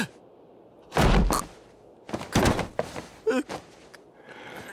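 Two dull, heavy thuds about a second and a half apart, with a brief grunt just before them and short vocal sounds after the second.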